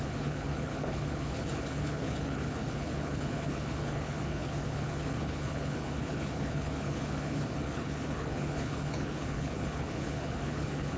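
Steady low mechanical hum, the constant drone of a running appliance or ventilation in the room.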